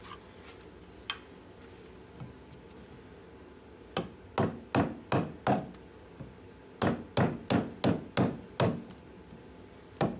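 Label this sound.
mallet and gouge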